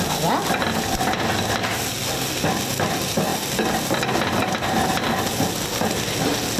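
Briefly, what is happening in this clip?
Shrimp frying in butter with garlic and onion in a nonstick frying pan, sizzling steadily, with a spatula stirring and scraping them around the pan.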